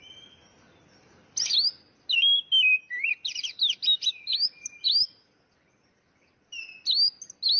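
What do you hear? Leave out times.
Oriental magpie-robin singing in full voice.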